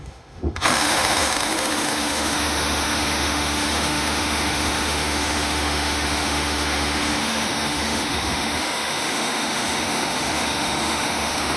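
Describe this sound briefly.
Makita 18V cordless rotary hammer drilling a 10 mm bit into a concrete block, running steadily at full speed.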